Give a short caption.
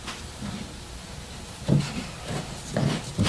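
Handling noise from a bar clamp being fitted and tightened on a glued wooden box.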